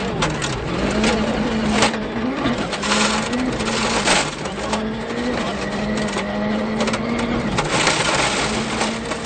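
Ford Fiesta RS WRC rally car's turbocharged engine running hard at high revs, its note held steady with brief dips at gear changes. Sharp knocks from the car's body and underside break in every second or so.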